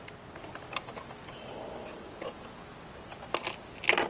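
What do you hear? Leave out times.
Hard plastic knocks and clunks as the battery pack comes free from the underside of a Ninebot mini self-balancing scooter and is set down.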